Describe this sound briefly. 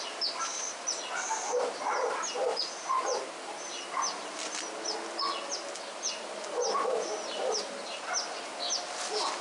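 Birds chirping, faint: a steady scatter of short, high notes, with lower, shorter calls and a few sharp clicks between them.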